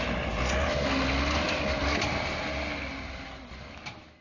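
A stuck dump truck's engine running under load, a steady low drone with a held mid-pitched tone and a few clicks. It fades away near the end and cuts off suddenly.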